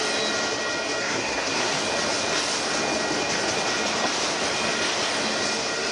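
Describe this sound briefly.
Union Pacific freight train's autorack cars rolling past close by: a steady loud rumble and rush of steel wheels on rail, with a faint high whine over it.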